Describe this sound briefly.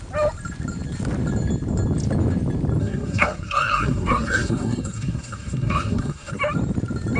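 Hare hounds giving tongue on the trail.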